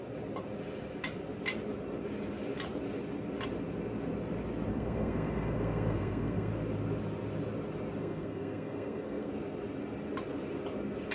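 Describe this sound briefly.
Steady rushing of a gas wok burner under a steel wok of squid simmering in sauce.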